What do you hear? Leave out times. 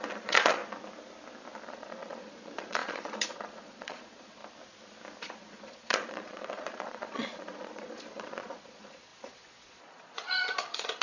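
Cats playing with toys.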